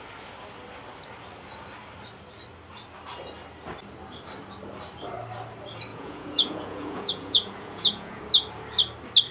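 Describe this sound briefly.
Baby chick peeping over and over.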